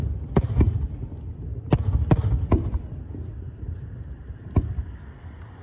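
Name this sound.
fireworks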